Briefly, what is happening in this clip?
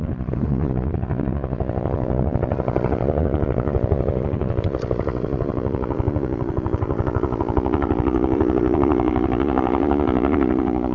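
A helicopter flying past with a steady rotor and engine sound.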